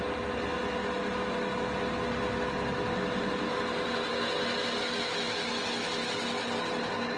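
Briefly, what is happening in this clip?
Metal lathe running steadily with its motor and gears whining, a drill bit held in the spinning chuck boring into a metal bar.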